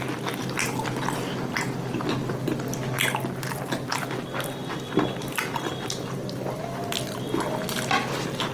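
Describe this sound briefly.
Close-miked chewing and biting of large soft steamed momos, eaten by hand: irregular mouth clicks and smacks throughout.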